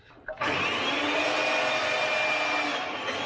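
Electric rebar bender starting up about half a second in and running with a steady motor whine as it works a steel bar.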